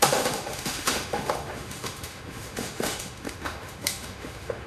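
Oil-coated halved Brussels sprouts tumbling out of a mixing bowl onto a parchment-lined baking sheet: a run of irregular soft taps and knocks, the loudest about a quarter second in.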